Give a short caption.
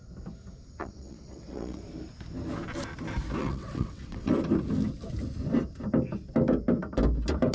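Socket and extension working the 10 mm bolts that hold a truck's outside door handle: scattered clicks and knocks.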